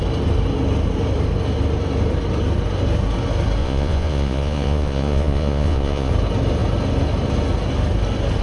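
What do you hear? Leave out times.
Renault 85-150 4x4 fire truck's diesel engine idling steadily.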